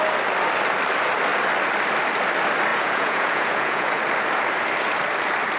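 Audience applauding, a dense steady clapping that swells in at the start and holds.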